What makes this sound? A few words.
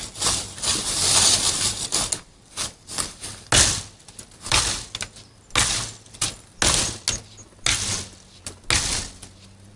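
chopping tool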